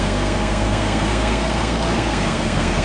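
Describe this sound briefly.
Scania N230UD double-decker bus under way, heard from the upper deck: steady engine rumble and road noise.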